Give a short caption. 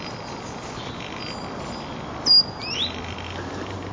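Small songbirds calling and singing in pine woodland: many short, thin, high chirps throughout.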